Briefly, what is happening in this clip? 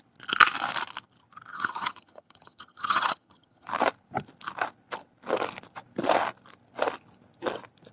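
Close-miked chewing of crispy fried vegetable crackers.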